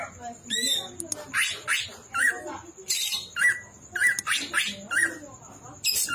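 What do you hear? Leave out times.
Male greater green leafbird (cucak ijo) singing hard in a cage: a fast string of varied chirps, whistles and harsh chatter, rich in mimicked notes.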